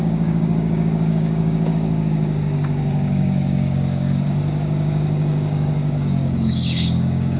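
Jeep Willys engine running steadily while it works a rear-mounted backhoe, its pitch dipping slightly about two and a half seconds in. A brief high chirp that falls in pitch comes about six and a half seconds in.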